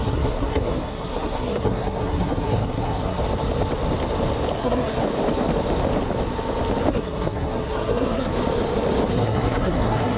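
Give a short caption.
Electric skateboard ride: steady wind rushing over the microphone mixed with low rolling road noise, with a thin steady whine through most of it.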